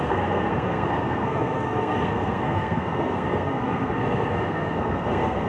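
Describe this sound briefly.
Running noise inside a JR East E233-5000 series electric train at speed: a steady rumble of wheels on rail with a few faint steady whining tones.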